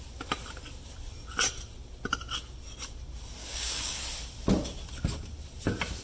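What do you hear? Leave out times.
Handling noises of a steel axe head and a new wooden handle during a test fit: light clicks and a stretch of rubbing.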